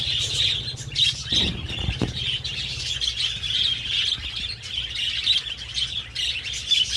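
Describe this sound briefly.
A flock of budgerigars chattering and chirping without a break. A few dull knocks come from the wire carrier cage being handled as the birds are let out.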